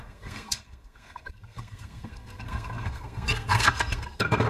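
Screwdriver work on a Roomba robot vacuum's plastic chassis: scattered clicks and knocks of metal on plastic, with a low rumble of handling that grows stronger and busier with rattles in the last second and a half.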